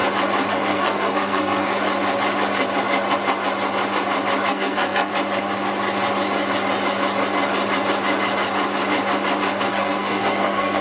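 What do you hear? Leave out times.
Centec 2B horizontal milling machine running steadily, its arbor-mounted cutter cutting a metal plate held in a vise: a steady machine hum with the continuous fine chatter of the cut.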